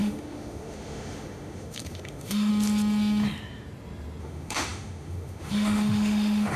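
Mobile phone on vibrate buzzing against a tabletop with an incoming call: three steady buzzes, each about a second long and about three seconds apart. A short sharp click about four and a half seconds in.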